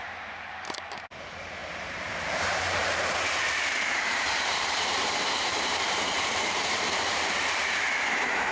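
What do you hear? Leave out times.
InterCity 125 high-speed diesel train (Class 43 power cars) passing at speed.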